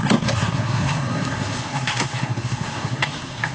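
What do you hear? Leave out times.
An engine running with an even low throb that fades gradually, with a few sharp crackles and clicks of plastic bubble wrap being handled over it.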